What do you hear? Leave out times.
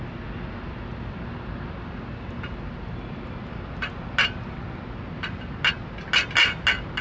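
Shallow stainless-steel bowl clinking under a calico cat's mouth as it laps and eats from it: several short clusters of quick, sharp metallic taps over a steady background hum.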